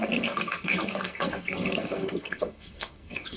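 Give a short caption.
Water being poured from a plastic measuring jug through a funnel into a plastic bottle, filling it to the 250 ml mark.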